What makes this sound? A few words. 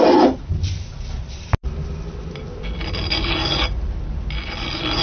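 file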